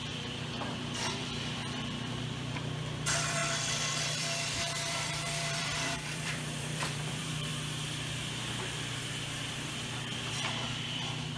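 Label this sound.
sawmill saw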